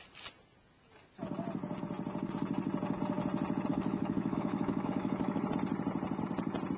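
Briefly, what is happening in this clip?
A small engine running at a steady speed with a rapid, even firing beat.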